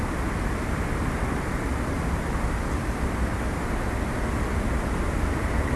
Quelle empty hall 1st floor, Muggenhof/Nürnberg
ambient sounds in the former Quelle distribution center